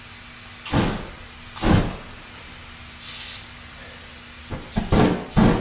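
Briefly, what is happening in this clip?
A can of butane spraying into an open flame.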